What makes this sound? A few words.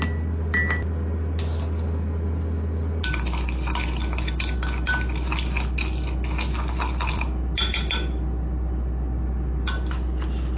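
salad spinner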